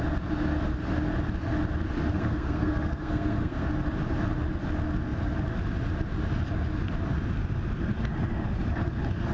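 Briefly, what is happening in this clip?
Jetboat engine running steadily at cruising speed with rushing water and wind, muffled, with a steady hum.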